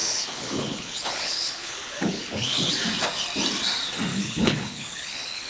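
Radio-controlled off-road cars racing, their motors whining high and rising and falling in pitch as they speed up and slow down, with a few sharp knocks.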